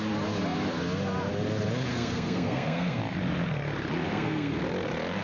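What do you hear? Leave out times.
Dirt bike engines revving hard and unevenly, their pitch rising and falling again and again as the bikes are forced through deep mud under heavy load.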